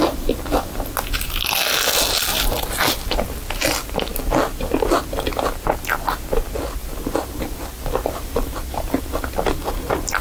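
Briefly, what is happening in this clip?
Crunching bites into a crisp croffle (croissant waffle), with steady chewing in between.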